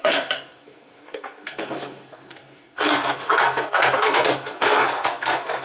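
Makeup products and hard containers clattering as they are rummaged through and handled: a single click at the start, a short lull, then about three seconds of quick, jumbled clicks and knocks.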